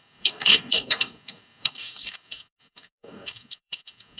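Computer keyboard keys clicking: a quick run of keystrokes about half a second in, then fainter scattered key clicks near the end.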